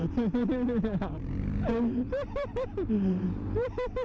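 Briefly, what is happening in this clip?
A quad bike's engine running with a steady low rumble while riding in traffic, under a rider's voice sounds that come in short stretches without clear words.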